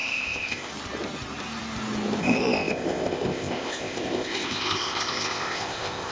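Rally car engine at high revs as the car races past, loudest about two and a half seconds in. Two short high whistle-like tones come early and near the peak.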